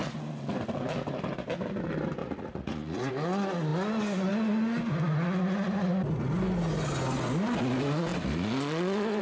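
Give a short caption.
R5 rally car's turbocharged four-cylinder engine revving hard on a gravel stage. The pitch climbs and falls again and again as it shifts gears and lifts off for corners.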